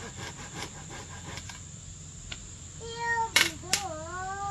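Two sharp knocks about a third of a second apart as bamboo poles are handled. A high voice calls out just before the knocks and again, drawn out, after them. A steady high insect drone runs throughout.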